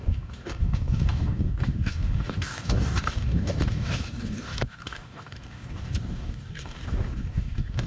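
Handling noise as the camera is picked up and moved: uneven rumbling and rustling with scattered clicks, and a sharp knock about four and a half seconds in.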